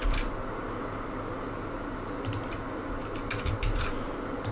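A few scattered computer keyboard key presses and mouse clicks over a steady low background noise.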